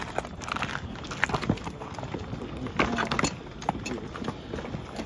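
Footsteps of several people walking down a stony dirt path, an irregular patter of scuffs and small clicks.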